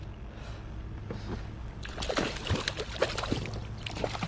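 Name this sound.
fish splashing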